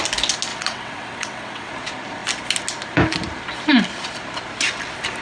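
Plastic candy wrappers and packaging rustling and crinkling as snacks are handled, with scattered light clicks and a short hummed vocal sound about three seconds in.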